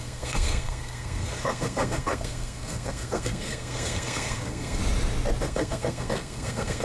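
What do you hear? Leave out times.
Steel fude nib on a fountain pen scratching across paper in uneven strokes, with sharp ticks as the nib is set down and lifted. The scratchiness is the nib's bad feedback, a coarseness that the writer puts down to the way the plating is done.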